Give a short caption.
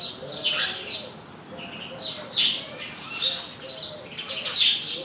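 Sparrows chirping: runs of short, high chirps in bouts with brief pauses between them.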